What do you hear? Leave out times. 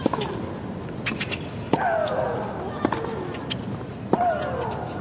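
A tennis rally.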